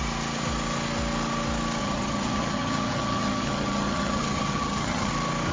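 Small engine of an AGT Industrial QH12 mini excavator running steadily, with a steady high hum over it and a regular low pulse underneath.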